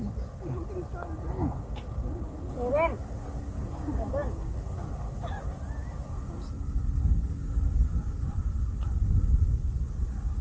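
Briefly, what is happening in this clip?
Short, wordless exclamations from people on a golf green.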